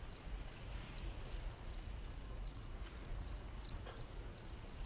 Patmos, Vagia, Griechenland - Nachtsimmung 03, Grillen